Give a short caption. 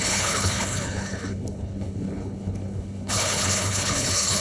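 A large metallic-green blowfly buzzing in broken bursts, its pitch wavering up and down, as it struggles in the grip of a small spider.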